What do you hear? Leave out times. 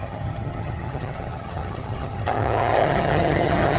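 Train wheels squealing on the rails as a train passes, a wavering high squeal over a rumble.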